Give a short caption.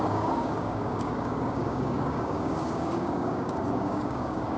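Heavy dump truck's diesel engine running steadily close by.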